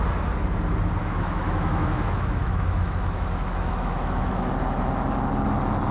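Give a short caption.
A heavy truck's diesel engine running with a deep steady drone that shifts pitch a couple of times, while cars pass on the interstate close by with swells of tyre and engine noise.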